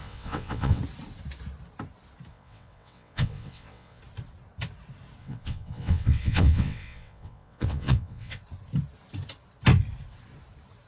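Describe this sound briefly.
Handling noises in a small cabin: rustling, clinks and knocks as things are moved about.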